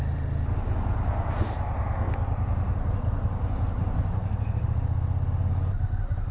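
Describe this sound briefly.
Suzuki Gladius motorcycle's 645 cc V-twin engine running steadily under way in city traffic.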